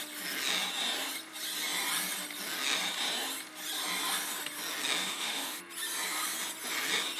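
Ativa paper shredder running and shredding a sheet of paper: a loud grinding racket over a wavering motor hum, which stops shortly before the end. This is the horrible racket of a shredder close to jamming, its cutter teeth clogged with paper and some of them bent.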